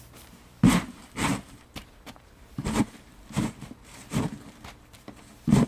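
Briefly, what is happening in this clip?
Snow being cleared with a plastic sled-type snow scoop, its crunching and scraping through packed snow.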